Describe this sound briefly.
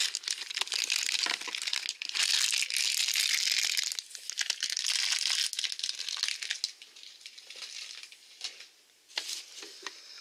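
Crinkly toy packaging being handled and torn close to the microphone.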